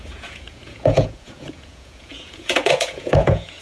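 Knocks and clatters of kitchen items being handled: one sharp knock about a second in, then a quick run of clicks and two heavier knocks near the end.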